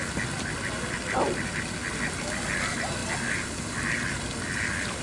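A duck quacking in a quick series of short calls that slows to fuller, spaced-out quacks in the second half. A single sound slides downward in pitch about a second in.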